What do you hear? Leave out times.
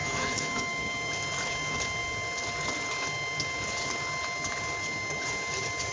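Metal spatula scraping and clicking irregularly against an aluminium pot as chicken pieces are stirred through frying onion and tomato masala, over a steady hiss and a constant high whine.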